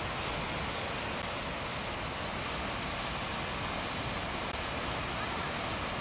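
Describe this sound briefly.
Waterfall in flood after a heavy storm: a loud, steady rush of swollen, muddy water pouring down into a churning torrent.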